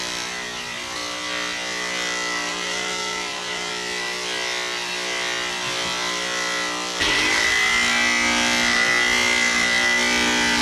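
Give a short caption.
Corded electric dog grooming clipper running with a steady hum as it shaves a dog's coat.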